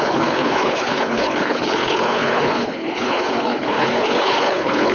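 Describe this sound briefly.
1980 Chevrolet Camaro doing a burnout: the engine revs hard, its pitch climbing and dropping over and over, while the spinning rear tyres add a rough hiss.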